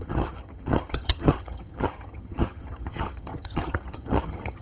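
Close-up chewing of crunchy oat flake and cluster cereal in milk: a run of irregular crunches, the sharpest of them about a second in.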